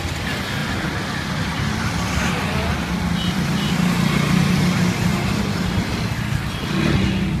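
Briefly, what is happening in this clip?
Roadside traffic: motor vehicles running past on a highway.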